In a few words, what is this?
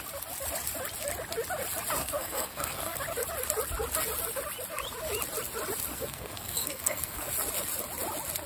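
guinea pig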